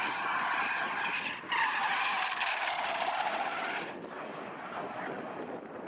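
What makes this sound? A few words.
car tyres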